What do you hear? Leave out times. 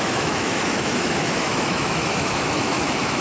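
Steady, loud rush of a muddy flash-flood torrent pouring down a channel.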